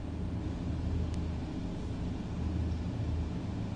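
Steady low rumble of background noise with no speech, and a faint click about a second in.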